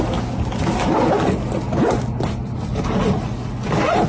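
Fabric diaper bag being handled and zipped: about five short zipper strokes and rustles, the sharpest about two seconds in.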